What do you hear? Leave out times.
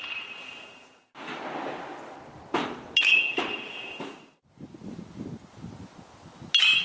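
Baseball bat hitting pitched balls in batting practice.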